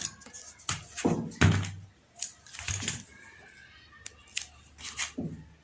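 Double-sided tape and a small LED strip piece being handled on a work mat: scattered clicks, rustles and a few light knocks at uneven intervals.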